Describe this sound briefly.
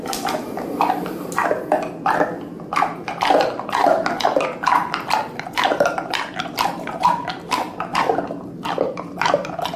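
An American Bully dog crunching ice cubes in her mouth.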